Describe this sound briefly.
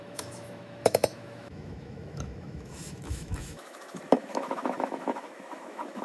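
Cleaning and handling sounds in short stretches: wet cloths rubbed and squeezed in soapy water, and a rag wiping a tiled worktop, with scattered clicks and a few sharp knocks.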